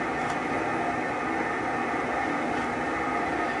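A steady hum with several constant tones runs under a chisel working into the wood of a turned leg, with one faint click of a cut about half a second in.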